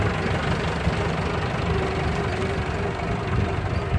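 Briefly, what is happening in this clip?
Massey Ferguson 375 tractor's diesel engine running steadily under load as it pulls a tine cultivator through the soil.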